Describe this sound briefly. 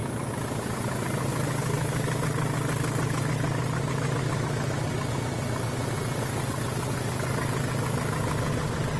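English Electric Class 20 diesel locomotive's turbocharged engine, heard close from the cab side window as the train moves off under power.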